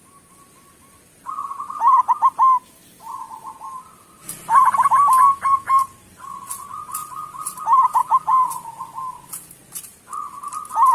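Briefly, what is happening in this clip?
Local zebra doves (perkutut) cooing: repeated phrases of rapid, rolling coos, one after another with short pauses between them.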